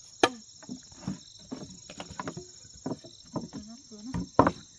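Steady high-pitched insect chorus, with scattered sharp clicks and snaps about once a second.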